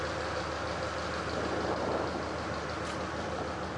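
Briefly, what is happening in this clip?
Diesel locomotive engine running steadily with a hiss on top, slowly getting quieter.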